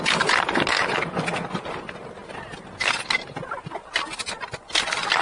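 A run of short, separate hissing and crinkling bursts from an aerosol spray-paint can and crumpled newspaper, in sped-up audio.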